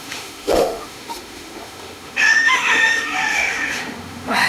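A rooster crowing once, a long call starting about halfway through. A single sharp knock comes about a second before it.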